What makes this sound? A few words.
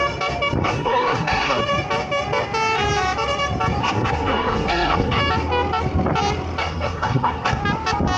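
bus horn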